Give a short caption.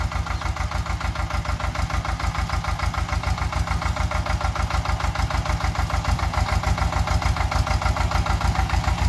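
Sonalika Baagban DI-30 RX compact tractor's diesel engine running with a steady, even chugging as it ploughs along a row, growing louder as it comes closer.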